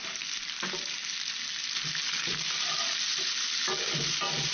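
Chopped shallots sizzling in hot bacon fat in a cast iron skillet, with a wooden spoon scraping and stirring them through the pan. The sizzle grows louder about two seconds in.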